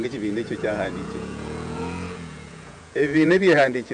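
A passing motor vehicle's engine, swelling and then fading over about two seconds, with a man's speech before and after it.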